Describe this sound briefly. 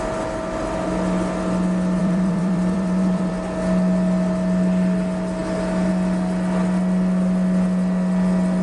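Steady hum of a powered-on Boehringer VDF 400 CM CNC lathe.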